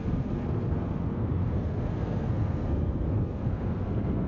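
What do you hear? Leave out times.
Wind rushing over the microphone of a paraglider in flight.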